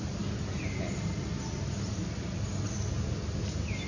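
Outdoor ambience: a steady low rumble, with two faint, short, high chirps that fall in pitch, about a second in and near the end.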